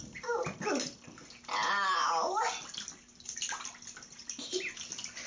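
Shallow bathtub water sloshing and splashing as ducklings paddle about. A short, wavering wordless vocal sound stands out about one and a half seconds in, with smaller ones just before and near the end.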